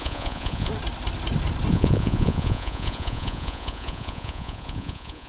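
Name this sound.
tractor engine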